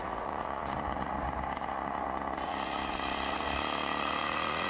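Goped Sport scooter's Zenoah G290RC two-stroke engine with a DDM Dominator expansion pipe, running while riding; its pitch climbs in the second half as it revs up.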